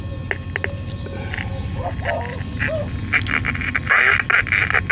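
Coronado AM pocket transistor radio powered from 12 volts through a current-limiting bulb: a low hum and a couple of clicks, then about three seconds in its speaker breaks into loud, crackly, garbled audio. The fault lies in the push-pull audio output stage, where something is shorted and the output transistors are running hot; the repairer suspects bad output transistors.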